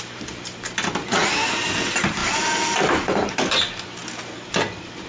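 Clicks, knocks and a longer scrape of metal brackets and cables being handled and set on the sheet-metal back of a flat-panel TV. The scrape runs between about one and two and a half seconds in, with scattered clicks before and after.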